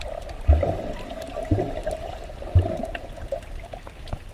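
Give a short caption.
Muffled underwater water noise picked up by a submerged camera: a steady gurgling, sloshing wash, with a few dull low thumps scattered through it.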